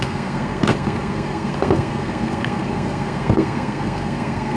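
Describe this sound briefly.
Sharp clicks and knocks of a screwdriver and small screws on a workbench as screws are undone from a small plastic generator housing.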